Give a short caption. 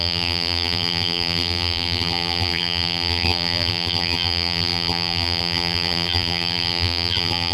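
Wild birds calling: scattered short chirps and whistles throughout.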